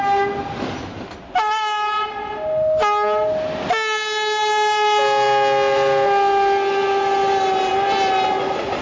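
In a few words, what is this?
train horn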